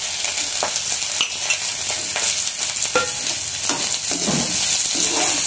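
Chopped onions sizzling steadily in hot oil in a steel kadhai, with a perforated metal spatula scraping and knocking against the pan several times as they are stirred.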